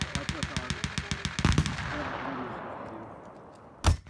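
Machine gun firing a long burst of blanks at about eight shots a second for roughly two seconds, its echo dying away across the field. A single loud shot follows about three and a half seconds in.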